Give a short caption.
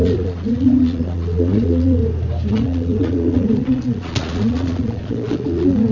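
Domestic pigeons cooing continuously, several birds overlapping, each coo a short call that rises and falls, over a steady low hum.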